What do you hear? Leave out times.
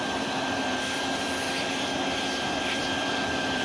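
Vacuum cleaner running steadily: a constant motor whine over a steady rush of air.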